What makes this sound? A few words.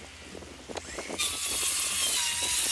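circular saw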